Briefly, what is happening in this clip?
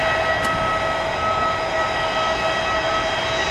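Airbus A340-600's four Rolls-Royce Trent 500 turbofans running at low power as the airliner rolls slowly along the runway after landing: a steady roar with a high, steady whine.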